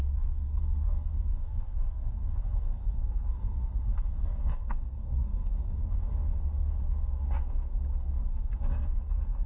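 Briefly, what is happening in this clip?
Steady low rumble of a car driving on a wet road, heard from inside the cabin, with a few light knocks or rattles along the way.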